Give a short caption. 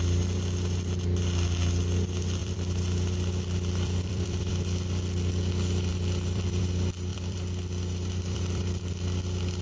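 Self-shielded flux-cored arc welding with Lincoln NR-305 5/64-inch wire: the arc crackles and hisses steadily. Under it runs the steady hum of the Lincoln 305D engine-driven welder's diesel engine, working under load.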